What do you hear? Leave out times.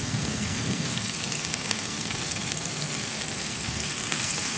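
Meat sizzling steadily as it cooks.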